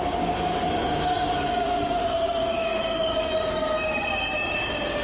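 Keikyu 600 series electric train slowing into a subway platform: running noise with an electric whine that falls slowly in pitch as it brakes, over fainter higher tones.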